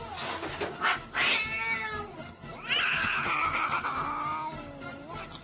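A cat yowling: a shorter drawn-out call about one and a half seconds in, then a long one that drops in pitch and trails off.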